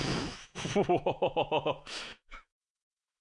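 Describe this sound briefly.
A man laughing. A short breathy rush of air comes first.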